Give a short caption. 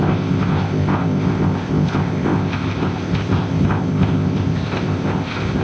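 Lion dance drum and cymbal accompaniment heard across a stadium.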